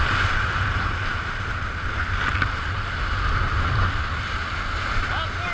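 Whitewater rapids of a river running very high, rushing steadily around an inflatable raft, with a low rumble of wind buffeting the microphone.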